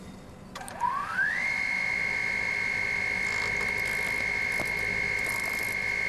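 Wood lathe starting up: its motor whine rises in pitch over about a second, then holds steady as the lathe spins a large wooden disc at speed.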